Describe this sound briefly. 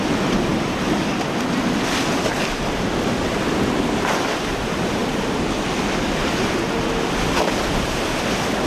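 Rough surf and waves churning through an inlet, with wind buffeting the microphone and the outboard motors of passing boats running under the water noise.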